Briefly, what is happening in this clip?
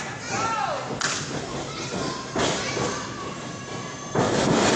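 Several dull thuds of pro wrestlers' kicks and strikes landing and bodies hitting the ring canvas.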